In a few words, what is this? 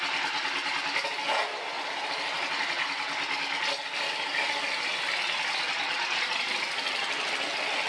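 motorcycle engine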